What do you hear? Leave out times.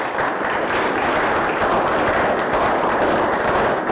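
Audience applauding.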